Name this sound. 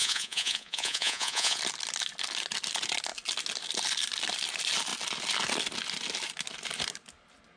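card pack wrapper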